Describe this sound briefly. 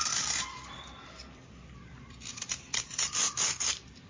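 A hand-held scraper dragged across a brown slab, scraping off a crumbly dried crust in quick rasping strokes.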